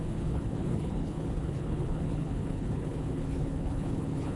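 Steady engine and tyre noise inside a car cruising on the autobahn, with a low steady hum; a second, slightly higher hum comes in about two seconds in.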